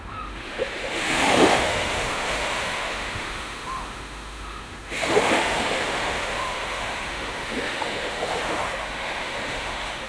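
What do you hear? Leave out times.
Small waves breaking and washing up a sandy beach.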